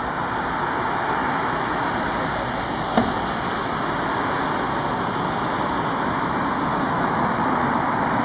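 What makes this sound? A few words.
traffic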